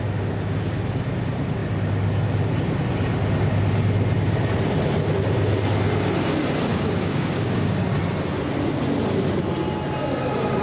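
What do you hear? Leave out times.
Freight cars rolling past at speed with a clickety-clack of wheels over the rails.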